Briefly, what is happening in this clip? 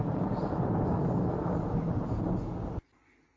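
Thunder rumbling in long, loud rolls during a thunderstorm.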